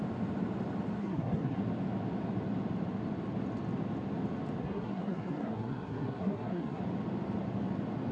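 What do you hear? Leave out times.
Semi truck cruising down a highway, heard from inside the cab: a steady diesel engine drone mixed with tyre and road noise, with no change in pace.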